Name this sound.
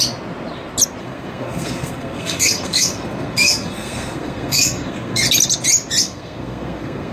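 lovebird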